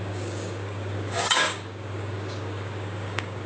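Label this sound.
idiyappam press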